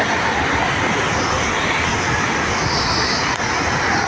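Burning LP-gas tanker truck, its fire making a loud, steady rushing noise like a jet, with no explosion or bang.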